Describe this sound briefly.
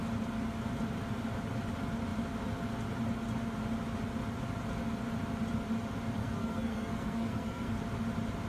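Gibson/Nordyne gas furnace running with its front panel off: a steady motor hum with a fainter high whine over it.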